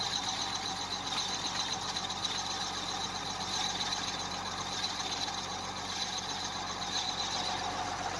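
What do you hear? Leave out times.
Log-boring machine hollowing out a log: a rotating cutter head on a long belt-driven shaft grinds steadily into the wood.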